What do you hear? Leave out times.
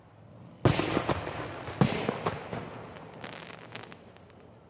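Aerial fireworks shells bursting.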